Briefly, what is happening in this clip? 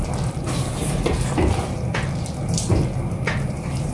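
Butter, sugar and milk syrup simmering and bubbling in a stainless steel pan while a silicone spatula stirs it slowly. Faint steady bubbling with scattered soft ticks of bubbles popping or the spatula touching the pan.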